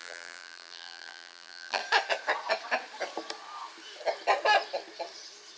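Domestic chicken clucking in two rapid runs of short calls, the first about one and a half seconds in and the second near the middle.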